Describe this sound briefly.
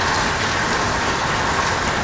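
Heavy rain falling steadily.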